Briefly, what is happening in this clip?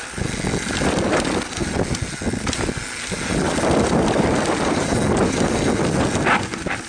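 YT Capra mountain bike running fast down a dry dirt trail: wind rushing over the camera and tyres rolling on loose dirt, with scattered knocks and rattles from the bike over bumps.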